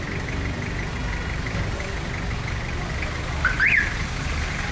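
Car engine running with a steady low rumble. A little before the end, a single short high squeak rises and falls in pitch.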